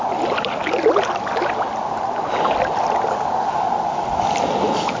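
A kayak being paddled slowly: faint paddle strokes and water moving along the hull, with a couple of light knocks about a second in.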